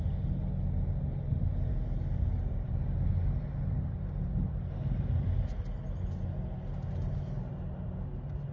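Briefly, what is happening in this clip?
Steady low rumble with a throbbing pulse, holding level throughout with small swells.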